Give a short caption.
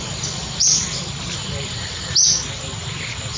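A bird chirping.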